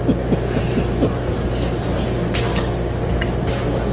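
Wet chewing and mouth sounds of someone eating sushi, with a few small clicks and short smacking noises, over a steady low hum.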